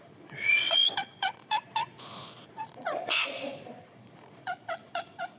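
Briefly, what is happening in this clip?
Indian ringneck parakeets calling.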